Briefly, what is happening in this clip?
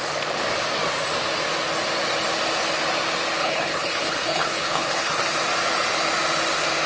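Diesel engines of a Hitachi Zaxis 210 LC excavator and a New Holland T7.245 tractor running steadily while the excavator digs and loads slurry.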